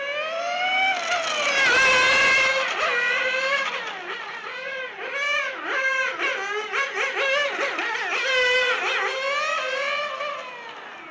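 Small nitro glow engine of a 1/8-scale RC car revving high, its pitch repeatedly climbing and falling as it accelerates and brakes around the track. It is loudest about one and a half seconds in and again about eight and a half seconds in, and fades with a dropping pitch near the end.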